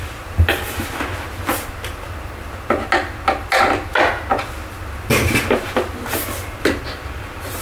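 Scattered knocks and clicks of white flat-pack desk panels and their cam-lock hardware being handled and pushed into place, with a soft rustling hiss near the end.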